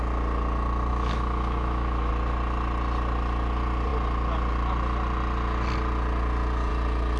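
A boat's engine running steadily with a low, even hum, and a couple of faint clicks over it.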